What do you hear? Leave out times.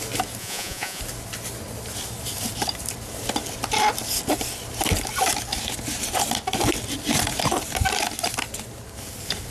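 Gloved hands handling an antique doll: its cloth and lace clothes rustle.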